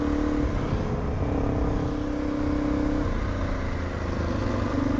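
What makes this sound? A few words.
motorcycle engine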